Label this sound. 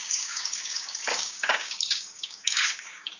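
pouring liquid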